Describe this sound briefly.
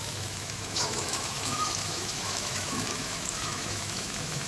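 Chana dal vadas (lentil fritters) deep-frying in hot oil: a steady sizzle with a few sharp pops.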